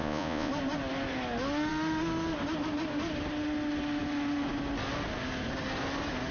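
A high-revving motorcycle or ATV engine held at speed. Its pitch climbs at the start and surges again about one and a half seconds in, then holds nearly steady, easing off a little near the end.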